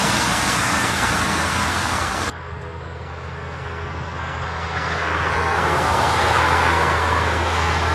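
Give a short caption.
Kenworth semi-trailer trucks passing on a highway.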